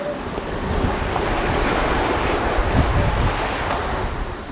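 Surf washing onto the beach, with wind buffeting the microphone; the wash swells up over the first few seconds and eases off near the end.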